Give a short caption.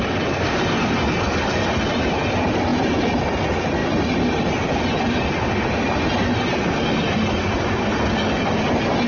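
An express train's passenger coaches rolling past at speed: a loud, steady rumble of wheels on the rails with clickety-clack.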